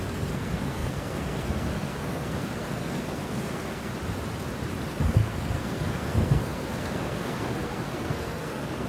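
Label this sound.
thunderstorm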